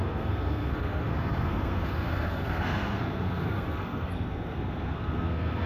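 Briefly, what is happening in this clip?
Steady low rumble of street traffic.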